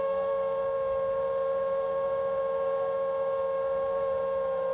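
Motor and propeller whine of a 5-inch FPV quadcopter: four T-Motor F60 Pro II 2207 2500Kv brushless motors spinning three-blade T5143S props at a steady cruise throttle. The whine is one held, loud tone with overtones.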